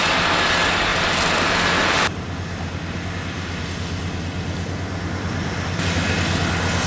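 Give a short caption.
Valtra T214 tractor's six-cylinder diesel engine running steadily under load while ploughing, with the front flail mower spinning through the cover crop.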